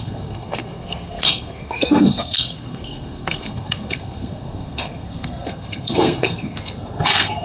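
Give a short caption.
Close-up eating sounds of a man eating rice and curry by hand from a steel plate: fingers scraping and gathering food on the plate, and chewing and mouth smacks. The sounds come as scattered short clicks and smacks.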